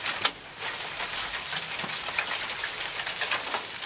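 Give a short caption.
Small hail mixed with rain pelting down on grass, concrete and the house.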